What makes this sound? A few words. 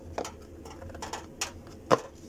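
transmission pan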